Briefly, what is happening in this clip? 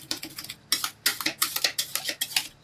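Two metal spatulas rapidly chopping and clacking against a steel cold plate, with scraping strokes in between, as crushed Cheetos are chopped into rolled ice cream base while it freezes.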